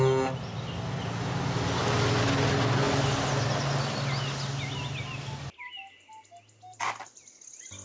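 Scania tanker semi-truck driving past on a road: a short horn blast, then engine and tyre noise swelling and fading over about five seconds, with birds chirping. The truck noise cuts off abruptly about five and a half seconds in, leaving birdsong and a single sharp click.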